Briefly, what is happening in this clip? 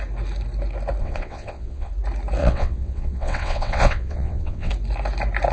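Clear plastic wrapping around a frozen surimi package crinkling and crackling as it is handled.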